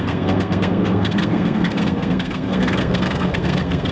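B-25 Mitchell bomber's Wright R-2600 twin-row radial engine running steadily at low rpm during start-up.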